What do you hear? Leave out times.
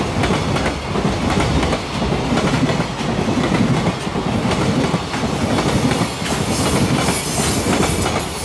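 EF210 'Momotaro' electric locomotive and a long rake of container wagons passing close by, the wheels clacking rhythmically over the rail joints.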